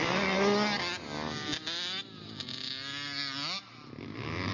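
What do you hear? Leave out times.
Pit bike engines revving hard, their pitch rising and falling as the riders accelerate and back off through the turns.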